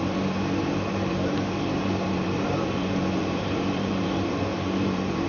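Steady low hum with hiss, unchanging throughout.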